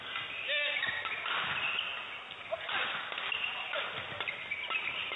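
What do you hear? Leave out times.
Badminton rally: a string of sharp racket strikes on the shuttlecock in quick back-and-forth exchanges, with shoes squeaking on the court floor.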